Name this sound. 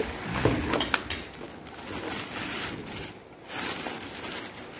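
packaging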